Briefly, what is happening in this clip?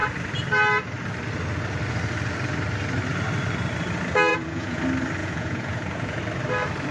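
Vehicle horns honking in slow street traffic.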